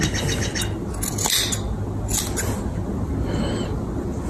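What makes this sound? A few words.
scissors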